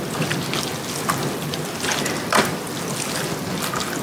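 Soup being stirred in a bowl with a utensil: faint liquid sloshing and small clicks, with one sharp click of the utensil against the bowl about two and a half seconds in.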